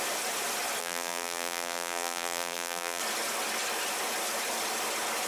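Tractor-drawn straw baler at work, its pickup and feed mechanism clattering steadily and loudly as it gathers rice straw.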